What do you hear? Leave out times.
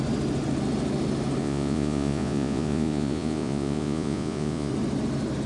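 Tour helicopter running, a steady drone of engine and rotor with a constant low hum.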